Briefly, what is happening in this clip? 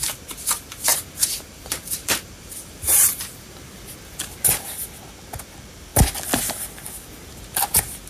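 Small taps and clicks of a cardboard box being handled.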